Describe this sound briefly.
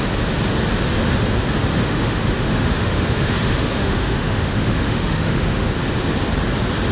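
Heavy ocean surf breaking over shoreline rocks.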